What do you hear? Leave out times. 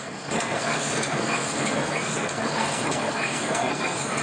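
Small sheet-fed offset printing press running: a steady mechanical clatter with a quick, regular beat as each sheet is fed through.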